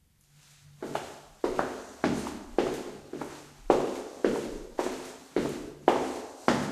steps staircase
Walking up and down the stairs of an apartment building, recorded with a pair of AKG C391B's.
apartment, building, feet, footsteps, reverberant, staircase, stairs, stairway, steps, tiles, walk